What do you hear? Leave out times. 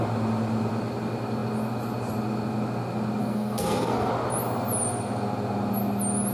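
Steady low machinery hum made of several steady tones, the kind of pump hum heard at an aquarium's underwater viewing window.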